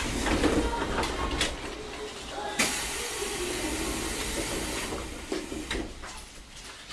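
Electric commuter train's sliding doors closing: a few short knocks, then a hiss of compressed air from the door and brake gear lasting about two seconds.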